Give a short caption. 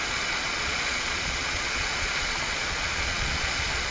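Steady rushing hiss of running water from a lobby pool's water feature, with faint low bumps of wind on the microphone now and then. No macaw calls are heard.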